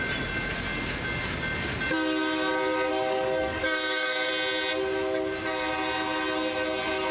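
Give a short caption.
Freight locomotive air horn sounding the grade-crossing signal: two long blasts, a short one and a long one.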